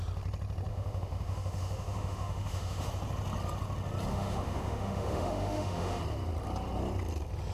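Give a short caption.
Can-Am Outlander ATV engine running under way, a steady low drone.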